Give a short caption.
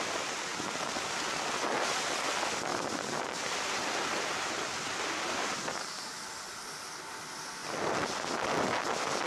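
Wind rushing over the microphone of a moving Ski-Doo snowmobile, with the sled's running noise underneath.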